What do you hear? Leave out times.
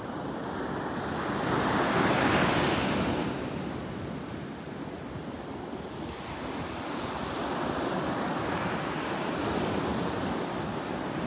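Ocean surf: small waves breaking and washing in, rising and falling in slow swells.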